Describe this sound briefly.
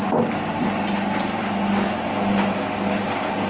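Liquid being poured from a blender jug into a glass bottle.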